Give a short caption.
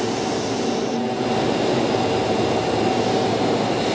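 Osaka Municipal Subway Chuo Line train rolling slowly into the station.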